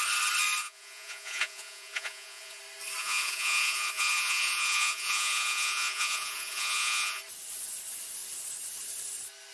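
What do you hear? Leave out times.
Benchtop wood lathe running with a steady hum while a turning gouge cuts a spinning wooden spindle, giving repeated stretches of loud scraping and shaving noise.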